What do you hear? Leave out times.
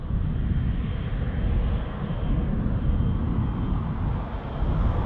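Boeing 777 freighter's GE90 turbofan engines running at taxi power.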